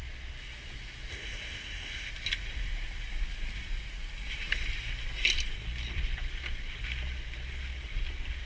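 Jeep engine running at a low crawl, heard from inside the cabin, as the tyres roll over a wet, rocky trail, with a few sharp knocks in the middle.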